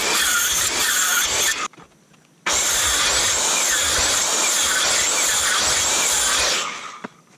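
Handsaw cutting through a spruce log in quick, even strokes, about two a second. The sawing breaks off briefly about one and a half seconds in, resumes, and stops near the end.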